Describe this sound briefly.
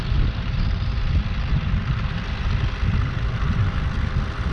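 Wind buffeting the microphone in a steady low rumble.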